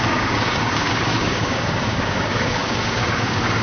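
Steady low engine drone from the ice-breaking amphibious vehicle and the boat working through the broken lake ice, with wind noise on the microphone.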